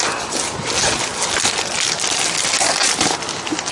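Plastic wrapping being crinkled and pulled off a parcel by hand, rustling with several sharp crackles.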